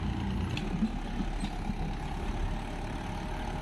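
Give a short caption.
Tractor diesel engine running steadily under load while hauling a sand-laden trailer through wet sand and shallow water.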